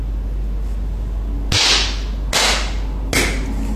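Three sharp cracks about a second apart, each dying away quickly, over a faint steady hum.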